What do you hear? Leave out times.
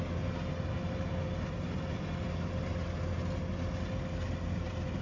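Kubota DC-105X combine harvester running steadily while cutting rice: a constant diesel engine hum with a steady held tone above it.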